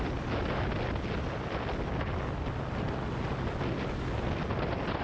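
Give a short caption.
Wind rushing over the microphone of a moving motor scooter, with the scooter's engine humming low and steady underneath.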